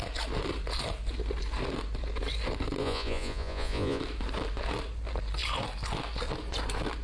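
Shaved ice and small ice chunks crunched between the teeth, close up: a dense, irregular run of crisp cracks and crackles without pause.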